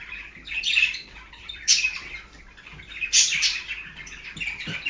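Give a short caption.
Budgerigars chirping and chattering.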